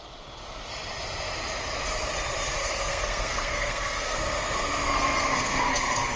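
Amtrak passenger train passing at speed: steel wheels rolling on the rails, the rumble building about half a second in and growing steadily louder. A low steady hum joins later, with a few sharp clicks near the end as the ACS-64 electric locomotive at the rear goes by.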